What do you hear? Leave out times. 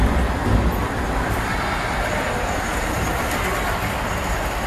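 Standard Gauge tinplate electric model train running past on three-rail track.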